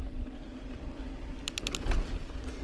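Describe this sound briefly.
Niner EMD 9 aluminium hardtail mountain bike ridden over dirt singletrack, heard from a camera on the bike: a steady rumble of wind and tyres on dirt, with sharp clicks and rattles of chain and frame over bumps.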